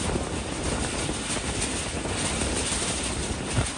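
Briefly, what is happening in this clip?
Passenger train running at speed, heard from an open coach doorway: a steady rush of wind with the wheels rumbling and clattering over the rails.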